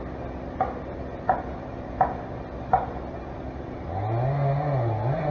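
Five evenly spaced knocks about two-thirds of a second apart, then an engine revving up and down from about three and a half seconds in.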